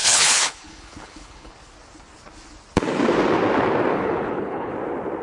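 Firework shell rocket (Magnum Shell Rocket) launching with a loud, short whoosh. A few seconds later comes a sharp bang from its shell burst, followed by a rumbling echo that slowly fades.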